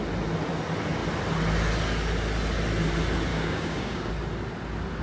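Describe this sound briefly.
Road traffic.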